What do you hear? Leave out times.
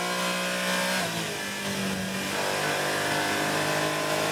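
Porsche 718 Cayman GT4 race car's flat-six engine heard from inside the cockpit, running at high revs under full throttle. The pitch climbs steadily in each gear and drops back at each shift or lift, several times.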